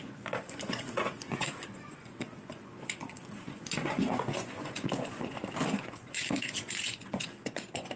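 Utility knife blade scraping and slicing at packing tape and a paper shipping label on a cardboard box, with scattered small clicks and taps from the knife and fingers on the box. The cutting is busiest about halfway through.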